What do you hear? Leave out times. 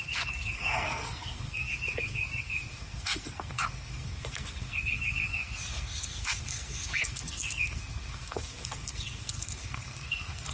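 Goslings peeping, several short trilled calls, while sharp clicks come from their bills pecking at a plastic bottle of feed. A steady low rumble runs underneath.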